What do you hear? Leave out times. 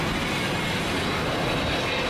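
Jet airliner engines roaring on a landing approach: a loud, steady rushing noise.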